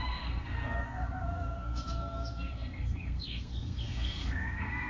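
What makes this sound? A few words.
rooster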